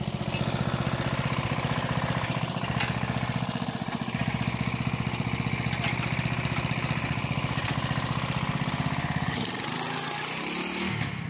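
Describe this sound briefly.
Riding lawn tractor engine running hard under load while pulling a car on a tow strap through snow.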